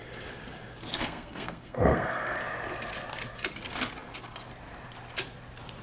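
Broken fibreglass shelter spar being worked out through its hub and the quilted shelter fabric: faint scraping and rustling with small clicks. About two seconds in there is a knock followed by a second or so of scraping.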